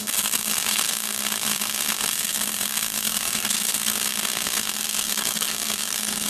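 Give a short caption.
Arc welding on steel.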